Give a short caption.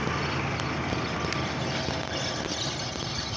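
Claas Axion 850 tractor's six-cylinder diesel engine running steadily while pulling an Amazone AD-P seed drill across the field.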